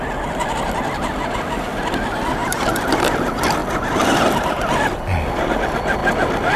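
Electric motors and gearboxes of radio-controlled scale crawler trucks whining as they climb over gravel and snow. The sound gets louder as a blue RC pickup drives close past.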